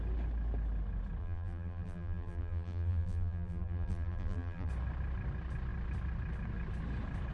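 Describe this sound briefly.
Engine of a 1985 Toyota pickup running at low speed as the truck crawls over a snow pile, a deep steady rumble with a thin, steady high whine above it.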